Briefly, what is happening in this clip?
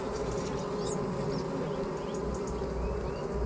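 Many honeybees buzzing around an opened hive, a steady, even hum.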